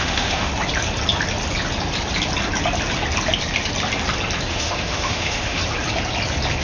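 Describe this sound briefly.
Steady splashing of water pouring from a pipe outlet into a pond tub.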